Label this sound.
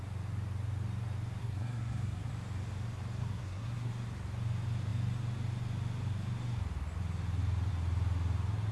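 vehicle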